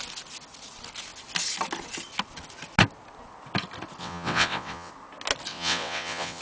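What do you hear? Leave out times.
Handling noise: irregular knocks, scrapes and rustles in scattered bursts.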